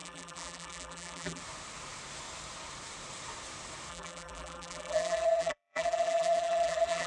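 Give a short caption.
Steam locomotive whistles sounded in several long blasts at two slightly different pitches as two steam trains meet, over the running noise of a train heard through an open carriage window.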